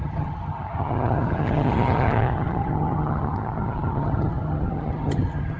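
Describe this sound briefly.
Steady outdoor rumble of passing traffic.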